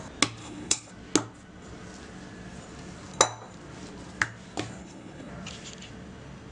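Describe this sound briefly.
Bread dough being kneaded by hand in a glass mixing bowl, with about six sharp knocks and clinks against the glass.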